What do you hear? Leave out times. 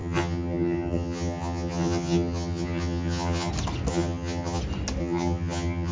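Gulwy (Galwe) domestic pigeons cooing.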